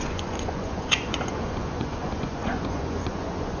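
Case back opener tool gripping and turning a watch's screw-on back cover tight: faint rubbing and handling with a few small clicks, the sharpest about a second in.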